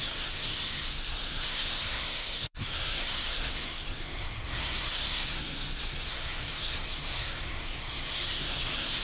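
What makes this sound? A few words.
pouring grains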